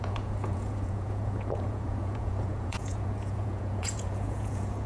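Close, soft mouth sounds of sipping a drink through a straw and swallowing, with a few small sharp clicks from handling a plastic drink pouch, over a low steady hum.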